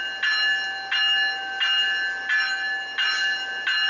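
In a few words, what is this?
locomotive bell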